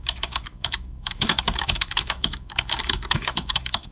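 Keyboard typing: rapid, irregular clicks, several a second, with a brief pause about a second in.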